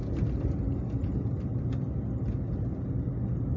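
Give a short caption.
1993 Ford Explorer's 4.0-litre OHV V6 and road noise heard from inside the cab while driving on city streets, steady, with a few short clicks. The engine is running smoothly with no knocking, pinging or hesitation now that its engine-computer fault is fixed.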